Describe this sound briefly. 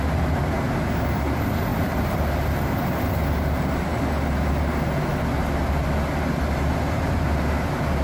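Scania DC09 five-cylinder diesel engine (280 hp, Euro 6) of a Scania K280UB city bus running under way, heard inside the passenger cabin from the rear seats: a steady low engine drone mixed with road and body noise.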